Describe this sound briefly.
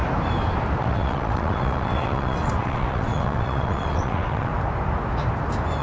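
Wild birds calling around a backyard feeder.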